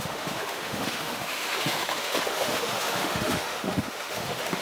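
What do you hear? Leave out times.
Wind buffeting the microphone in uneven gusts, over the wash of sea waves against concrete breakwater blocks.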